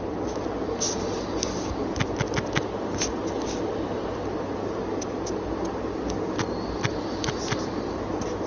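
Scattered light clicks and taps from a finger tapping and typing on a smartphone touchscreen, in two clusters, over a faint steady hiss.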